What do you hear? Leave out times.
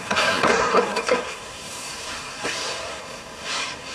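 Plastic engine cover of a Toyota 1MZ-FE V6 being worked loose and lifted off.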